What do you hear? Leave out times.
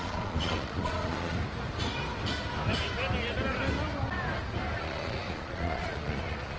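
Crowd of people shouting and talking over one another.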